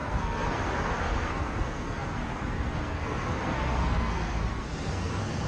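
Outdoor city ambience: a steady rush of road traffic noise mixed with wind on the microphone, swelling about three and a half to four and a half seconds in and dropping off sharply near the end.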